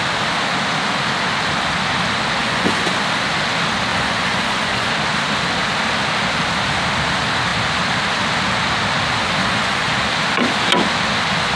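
Shed reindeer antlers knocking against each other as they are laid on a pile, two sharp clacks about three-quarters of the way through, with a faint tick earlier. A steady rushing outdoor noise runs under them.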